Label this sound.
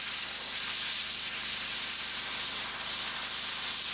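steam cleaner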